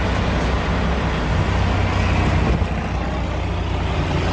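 Large diesel engine running steadily close by: a low, even drone with a wash of mechanical noise over it.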